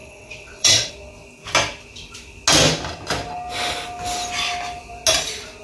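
Kitchen utensils and dishes clattering: four sharp metallic clinks and knocks, the loudest about two and a half seconds in, followed by a faint ringing tone.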